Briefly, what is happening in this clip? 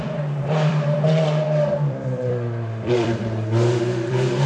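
The Lancia New Stratos's Ferrari-derived V8 driven hard on a rally stage, revving up and dropping back again and again through gear changes and lifts as it approaches, with a few short sharp crackles.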